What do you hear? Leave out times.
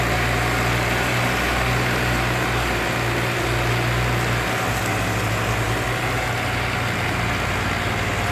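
Diesel tractor engines running under heavy load, towing a trolley piled high with sugarcane.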